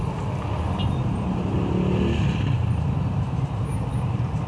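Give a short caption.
Steady low drone of a vehicle's engine and road noise, heard from inside the cabin while driving slowly in city traffic.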